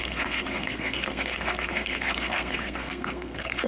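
Small plastic sachet from a Popin' Cookin' candy kit crinkling as it is squeezed and worked between the fingers, a dense run of fine crackles that thins out near the end.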